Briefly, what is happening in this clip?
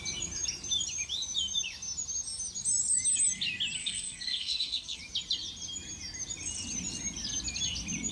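Dense chorus of small songbirds chirping and twittering continuously, many short high calls overlapping.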